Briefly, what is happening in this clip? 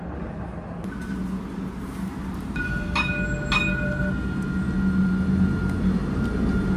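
Dubai Tram (Alstom Citadis) running with a steady low rumble.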